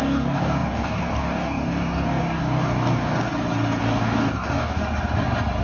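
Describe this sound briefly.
The 250 cc single-cylinder engine of a Zongshen RX3 (KTNS RS3) adventure motorcycle running under way, its revs rising and falling with the throttle.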